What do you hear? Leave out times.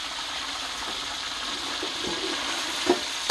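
Chicken pieces with greens sizzling as they stir-fry in a metal frying pan, the hiss growing gradually louder. A metal spatula knocks and scrapes against the pan now and then as the food is turned.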